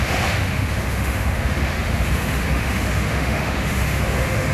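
Steady low rumble of vehicle engines and outdoor street noise.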